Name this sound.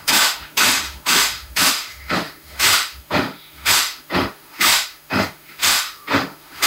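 marching footsteps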